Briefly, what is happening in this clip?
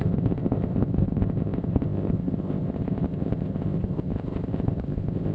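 Rushing airflow buffeting the microphone of a camera mounted on a hang glider in flight: a loud, steady, low rumble of wind with no break.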